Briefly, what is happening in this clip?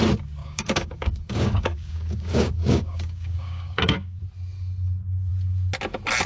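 Ratcheting wrench clicking in short runs, with metal scraping, as cable lugs are tightened onto the battery terminals.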